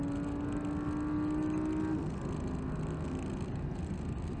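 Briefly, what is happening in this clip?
Audi R8's 5.2-litre V10, heard from inside the cabin under full throttle.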